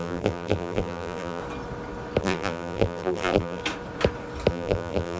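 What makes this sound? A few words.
taps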